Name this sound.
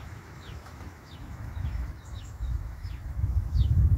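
thunder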